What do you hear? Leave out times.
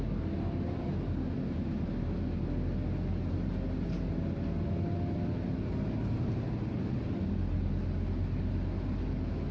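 Scania K230UB city bus heard from inside the passenger cabin: its engine and drivetrain running steadily as it drives, with a faint whine that rises and falls in pitch a few times.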